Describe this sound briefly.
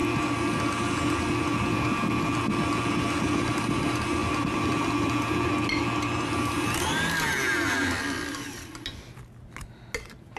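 KitchenAid tilt-head stand mixer whipping Italian meringue, its motor running with a steady hum and whine.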